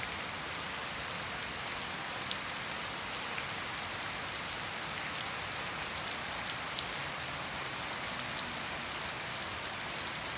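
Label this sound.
rain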